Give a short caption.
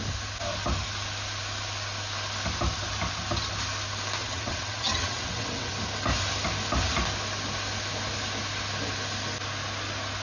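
Food frying in a pan with a steady sizzle.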